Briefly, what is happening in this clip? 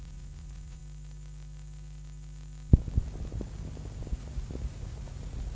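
Steady electrical mains hum with hiss from an old archival radio recording.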